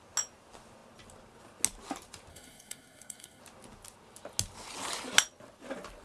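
Glass jars with metal screw lids set down on a wooden floor: a few sharp clinks and knocks, the first with a brief glassy ring, and a short rustle near the end.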